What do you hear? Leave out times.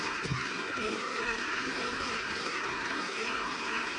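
Dirt bike engine running steadily while being ridden along a rough forest trail, its revs changing little.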